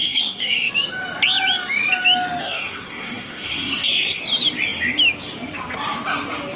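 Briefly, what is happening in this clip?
Orange-headed thrush singing: a long, almost unbroken run of quick, varied chirps and rising and falling whistled notes, with only short breaks.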